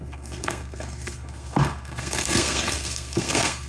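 Plastic shrink wrap on a cardboard box crinkling and rustling as hands handle it, with one sharp knock of the box about one and a half seconds in.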